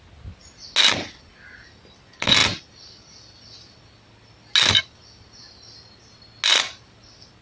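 Five short crackling bursts, a second or two apart, each about a quarter second long: a homemade salt-water welding rig's electrode touched to the earthed steel rod and arcing briefly.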